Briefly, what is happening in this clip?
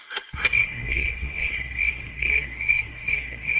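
Cricket chirping.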